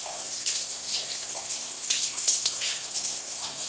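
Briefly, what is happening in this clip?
Water dripping from a limestone cave ceiling and splashing below: many small drips pattering over a steady trickle.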